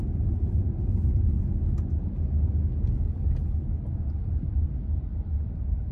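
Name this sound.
vehicle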